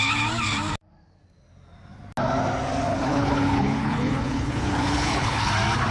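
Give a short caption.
Drift cars sliding past, their engines revving up and down over a continuous screech of tyres skidding and squealing.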